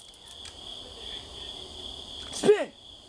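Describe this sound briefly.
Crickets chirping in a steady, continuous high trill.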